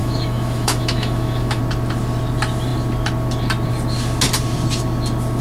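Computer keyboard keys clicking in an irregular run as a password is typed, with one louder keystroke about four and a half seconds in. A steady low hum sits underneath.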